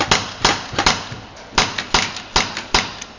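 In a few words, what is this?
airsoft pistol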